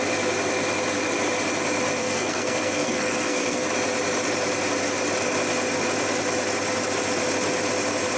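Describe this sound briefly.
Myford ML7 metal lathe running at about 1100 rpm while a carbide tool turns down an aluminium bar: a steady mechanical whine with a held tone.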